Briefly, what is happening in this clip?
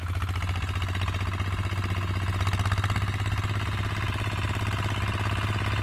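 Kubota two-wheel hand tractor's single-cylinder diesel engine chugging steadily under load as it hauls a trailer of cassava stems over rough ground.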